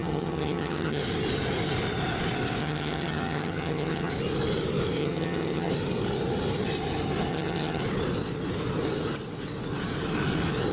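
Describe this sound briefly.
Gas blowtorch burning with a steady roar, its flame played over the inside of a brass water tank to heat the seams for soft soldering.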